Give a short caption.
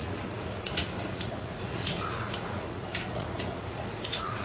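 Fork tines pricking a whole amla (Indian gooseberry) held in the hand, giving small irregular clicks as the fruit is turned and pierced again and again. A low steady hum runs underneath.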